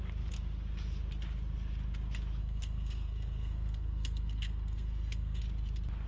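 Wind buffeting the microphone, with many short, light clicks and clacks scattered through it as segmented tent poles are handled and pulled apart.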